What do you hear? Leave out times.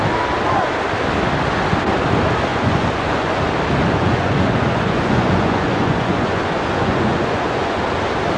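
Ocean surf breaking and washing up the beach: a steady rushing of waves.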